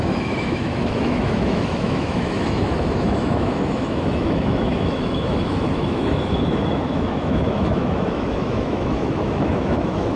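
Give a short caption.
Narrow-gauge steam train passing.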